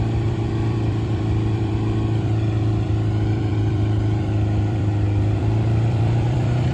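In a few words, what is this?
garden tractor engine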